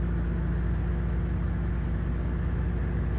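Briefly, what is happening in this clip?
Steady drone of a CubCrafters Carbon Cub's piston engine and propeller in flight, heard from inside the cockpit.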